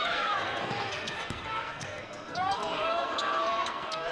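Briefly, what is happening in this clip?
Live basketball game sound in a gym: a ball dribbling and bouncing on the hardwood, many short high squeals from sneakers on the court, and players and spectators shouting.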